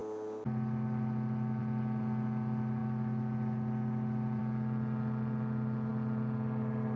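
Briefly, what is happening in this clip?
Rotax 582 two-stroke ultralight engine and propeller running at high power with a steady drone.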